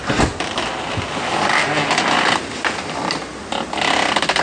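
A storm door shutting with a low thump about half a second in, followed by rustling of clothing and gear, scattered knocks, and a quick run of clicks near the end.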